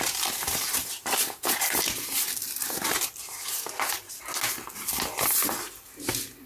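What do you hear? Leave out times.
Paper pages of a handmade junk journal being turned and handled.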